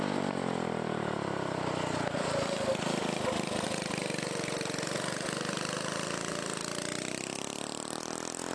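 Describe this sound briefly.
Go-kart's Tillotson 212 single-cylinder four-stroke engine revving as the kart drives off and back, its pitch repeatedly sweeping up and falling away.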